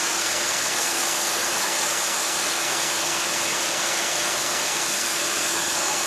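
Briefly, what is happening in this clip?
Sawmill band saw headrig running while a log on the carriage is sawn: a dense, steady machine noise with a constant hum underneath.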